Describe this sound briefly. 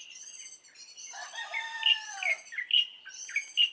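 Morning chorus of small songbirds: high chirps repeated rapidly and without pause.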